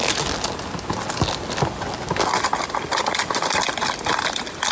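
Clear plastic wrapping on a Blu-ray case crinkling and tearing as it is picked at and peeled off by hand, a faint run of small, irregular crackles.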